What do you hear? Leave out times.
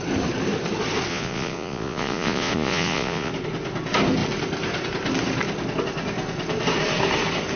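Tomra T-70 reverse vending machine taking in plastic bottles one after another: a steady machine hum with repeated knocks and clatters as each bottle is pushed in and carried off by the intake.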